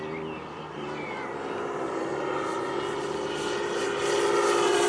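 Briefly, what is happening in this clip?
Radio-controlled P-51 Mustang model's engine and propeller in flight. The note wavers as the plane manoeuvres.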